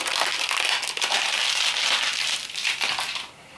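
Plastic bubble wrap crinkling and crackling as it is handled and pulled open around a potted plant; the crinkling stops about three and a half seconds in.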